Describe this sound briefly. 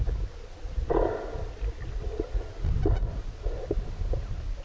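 Underwater sound picked up by a camera below the surface: a low churning rumble of moving water, broken a few times by short gurgling bubble bursts and small ticks.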